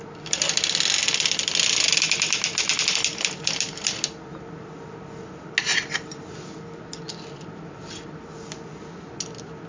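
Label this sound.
sock knitting machine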